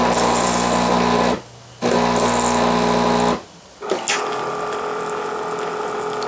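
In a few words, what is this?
espresso machine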